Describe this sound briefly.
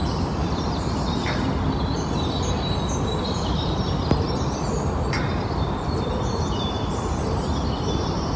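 Several songbirds chirping and singing faintly in the trees, with many short calls and phrases overlapping throughout. Underneath is a steady low background noise.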